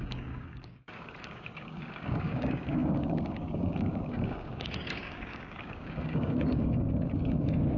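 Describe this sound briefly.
Thunder rumbling in rolling waves.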